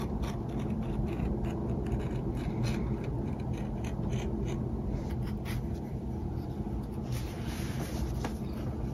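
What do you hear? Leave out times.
Knife paring the edge of a leather insole: a run of short, quiet, irregular cutting and scraping strokes.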